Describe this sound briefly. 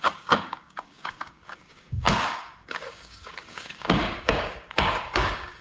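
Vinyl threshold insert being snapped and pressed into its aluminum track, giving scattered sharp clicks and knocks.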